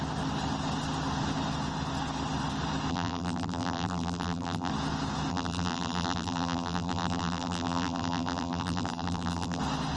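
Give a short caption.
New Holland CSX 7050 combine harvester running steadily while harvesting: a continuous engine drone with the rush of the threshing machinery.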